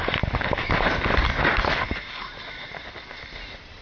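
Running footsteps on a dirt road with the camera jostling, about four strides a second, slowing and stopping about two seconds in.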